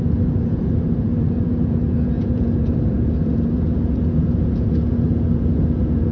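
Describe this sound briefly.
Airbus A320 cabin noise during the climb: a steady drone of the engines and rushing air, with a steady low hum running through it, heard from a window seat over the wing.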